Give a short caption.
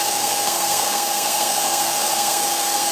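CNC milling machine running steadily as an end mill cuts the rear-sight relief pocket into a pistol slide: a constant whine with a steady high hiss over it.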